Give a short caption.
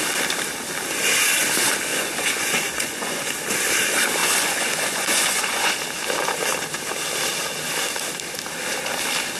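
Tarp rustling and crinkling in uneven swells as it is pulled and pegged out, with a few faint clicks.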